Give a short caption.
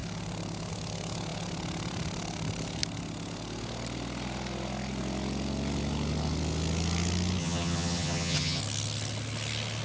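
Single-engine propeller tow plane's piston engine running steadily at low power.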